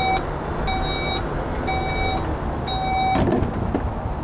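Volkswagen Touareg's power tailgate closing: four warning beeps about a second apart, then a clunk as it latches about three and a half seconds in.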